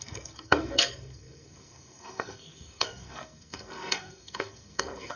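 Cashews frying in ghee in a pan on a low flame, a light sizzle under irregular strokes of a utensil stirring, scraping and knocking against the pan; the loudest scrape comes about half a second in.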